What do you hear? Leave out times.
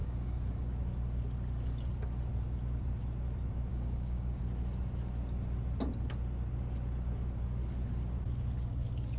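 A boat's engine running steadily with a low drone.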